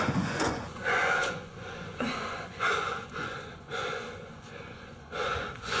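Two people breathing hard, with gasping breaths coming about once a second.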